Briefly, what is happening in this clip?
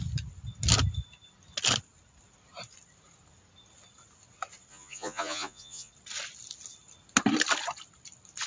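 Small hand digging tool chopping and scraping into dry soil in an irregular series of sharp clicks and knocks, with occasional low thumps.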